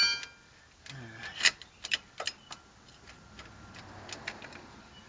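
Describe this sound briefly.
Scissor jack being cranked by hand with its hooked metal handle.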